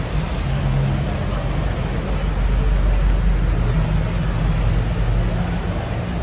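Steady road traffic: a low rumble of engines and tyres with an engine hum, a little louder about two and a half seconds in.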